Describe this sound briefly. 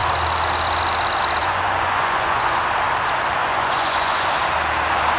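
Forest ambience: a steady outdoor hiss.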